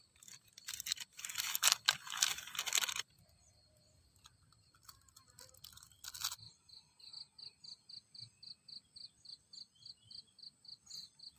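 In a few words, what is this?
plastic packet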